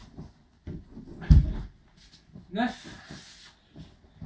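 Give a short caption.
A person in a judogi rolling sideways over the shoulders on a wooden floor.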